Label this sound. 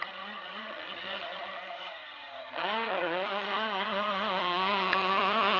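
motorcycle engine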